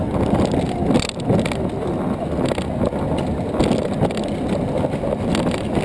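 A children's kart rolling over street pavement: a steady rattling rumble from the wheels and body, with frequent small clicks and knocks.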